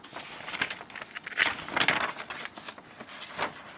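Paper rustling and crinkling as a printed booklet and a folded instruction sheet are handled and opened out, in a string of rustles loudest about two seconds in.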